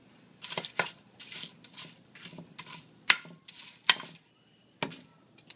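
Dried chiles de árbol being stirred in a dry nonstick frying pan: an irregular run of utensil scrapes and light knocks against the pan, starting about half a second in. Two sharper knocks come near the middle.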